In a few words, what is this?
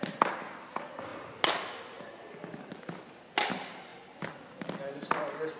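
badminton racket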